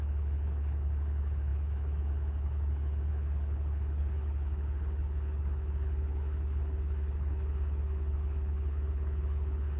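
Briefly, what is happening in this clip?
Boat engine running steadily under way, a loud, even low drone, with water rushing past the hull.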